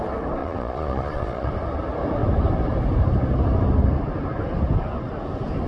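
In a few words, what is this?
helicopter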